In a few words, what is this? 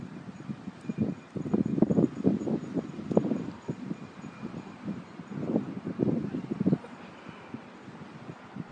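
wind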